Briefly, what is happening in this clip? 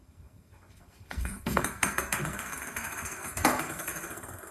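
A cat's small toy ball being batted about on a tiled floor: a scattered run of taps, clicks and knocks, with a few longer stretches of rolling and scraping.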